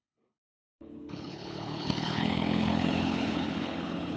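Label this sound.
mini bike engine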